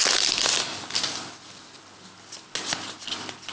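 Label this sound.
card pack wrapper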